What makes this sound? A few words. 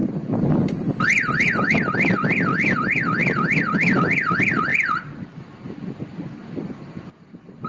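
alarm siren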